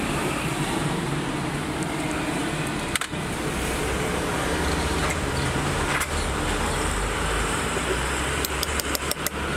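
Steady background rumble and hiss, like motor traffic, with an occasional sharp click and a quick run of about eight clicks near the end.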